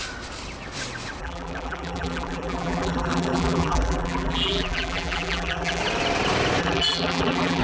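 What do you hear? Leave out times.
Road traffic.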